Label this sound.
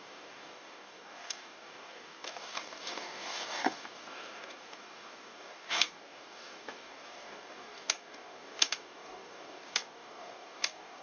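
camera dial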